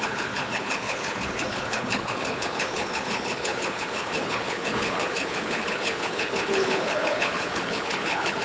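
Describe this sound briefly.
A machine running steadily with a fast, even pulse and no change in level.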